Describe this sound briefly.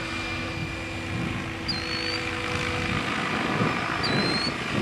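Radio-controlled Tazer 800 helicopter in flight: a steady whine from its rotor and drive.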